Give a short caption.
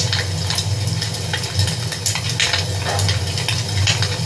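Wood fire crackling in a fireplace: irregular sharp pops and snaps scattered throughout.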